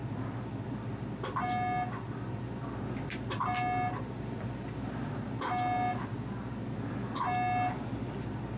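AGNES radio-frequency micro-needling device signalling each energy pulse: a sharp click and then a steady half-second beep, repeating about every two seconds, six times, as the needle tip is applied point by point along the lower-eyelid fat pad.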